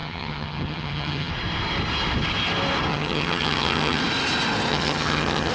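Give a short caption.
Boeing 767 jetliner on final approach passing close overhead.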